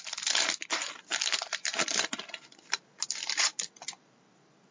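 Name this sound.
card pack wrapper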